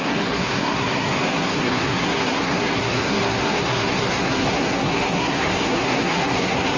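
Muddy floodwater rushing in a fast torrent, a steady noise of churning water.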